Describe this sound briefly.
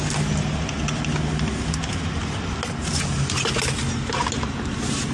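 Plastic kick-panel and door-sill trim of a 2022 Toyota Sienna being handled and pressed by hand, giving scattered sharp clicks and snaps of plastic and trim clips over a steady low hum.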